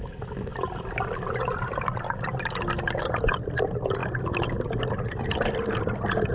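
Underwater bubbling and rushing water, full of small clicks and crackles, as a diver swims up through the water.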